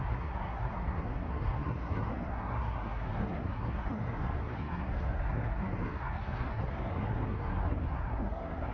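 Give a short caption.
Steady rushing wind on a bike-mounted action camera's microphone while riding, mixed with road traffic noise.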